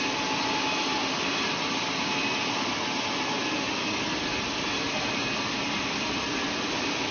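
Sawmill machinery running with a steady, even mechanical noise and a faint steady whine, no single cut or knock standing out.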